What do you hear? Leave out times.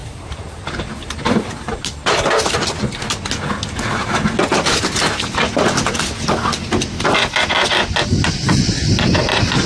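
A soffit panel being worked loose by hand from a house eave.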